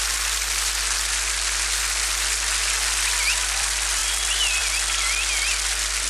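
Sparklers fizzing with a steady hiss. A few faint, wavering whistles come through about halfway.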